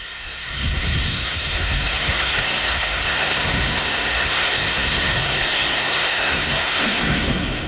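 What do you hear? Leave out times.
Steam locomotives Royal Scot 46100 and Britannia 70000 giving off a loud, steady hiss of steam.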